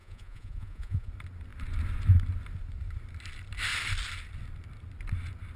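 Wind rumbling on a first-person camera's microphone as a rider descends through deep powder snow, with hissing swishes of spraying snow, the loudest about three and a half seconds in.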